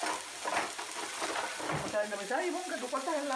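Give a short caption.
Diced onion, nopal, jalapeño and tomato sizzling in a nonstick frying pan, with a few light knocks along the way.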